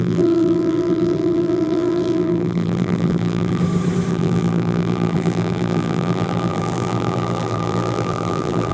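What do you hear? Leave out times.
Diesel locomotives hauling a freight train up a grade, their engines running hard and growing steadily louder as they approach.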